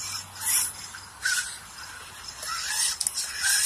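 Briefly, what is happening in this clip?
A small electric 1/10 scale RC rock crawler, running on a low battery, driving through mud and shallow water.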